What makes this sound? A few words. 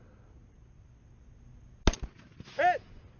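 rifle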